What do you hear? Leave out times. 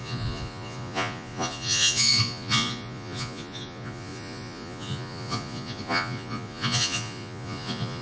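Metal parts of a Hapstone RS knife sharpener being handled while it is taken apart and refitted: irregular clicks and clinks of a hex key, screws and aluminium brackets, with a few louder knocks and soft handling bumps.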